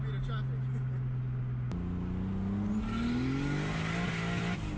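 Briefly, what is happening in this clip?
Turbocharged BMW M52 inline-six in an E30, heard from inside the cabin as the car accelerates through the gears. The engine note climbs with each pull and drops at each upshift, several times over.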